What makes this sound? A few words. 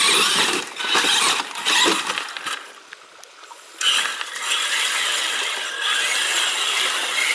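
RC truck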